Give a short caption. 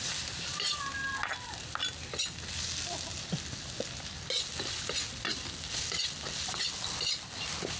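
Chopped garlic and chili.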